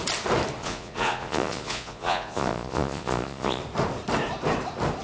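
Dancers' boots stamping on a wooden stage and hands slapping legs and boots in a Hungarian Roma men's dance, a steady beat of a little over two strokes a second, with a few short vocal sounds over it.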